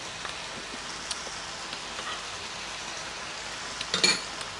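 Squid and vegetables sizzling steadily in a nonstick frying pan over a gas flame, with a few faint ticks and a brief louder clatter about four seconds in.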